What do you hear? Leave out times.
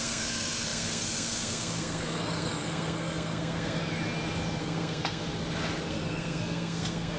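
Factory machinery running.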